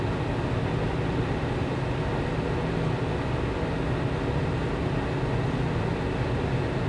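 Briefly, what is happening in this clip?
Steady low mechanical hum with no breaks or changes, the constant background of machinery and air handling.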